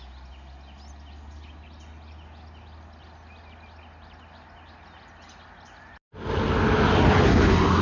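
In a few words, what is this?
car engine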